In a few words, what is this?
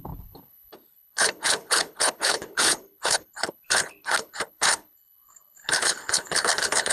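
ratchet wrench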